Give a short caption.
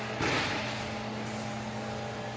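Inline hockey play heard through the rink glass: a few sharp cracks of sticks and puck against the boards, and several short scraping hisses, over a steady hum.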